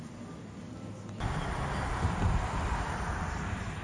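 A quiet low hum, then about one and a half seconds in, a sudden cut to loud, steady rumbling road noise of a moving car, heard from inside the vehicle.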